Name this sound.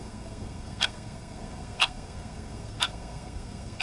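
clock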